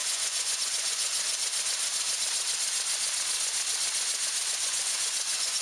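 BABY MK8 cigarette making machine running at speed: a loud, steady, hissing mechanical whir with a fine, fast rattle that does not change.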